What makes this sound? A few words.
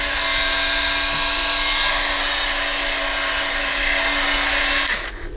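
electric shaver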